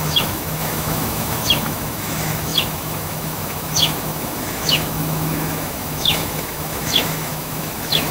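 A bird chirping faintly outdoors, a short falling note repeated about once a second, over a faint steady low hum.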